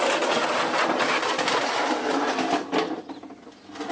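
Empty aluminium drain pan scraping as it is slid across a concrete floor, a continuous grating scrape for about three seconds that then tails off with a couple of knocks.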